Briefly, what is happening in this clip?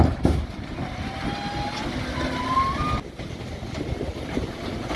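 Dennis Elite 6 refuse lorry at work: its engine and the Terberg bin lift's hydraulics run with a steady hum, among knocks and clatter from wheelie bins of glass, tins and plastic being tipped.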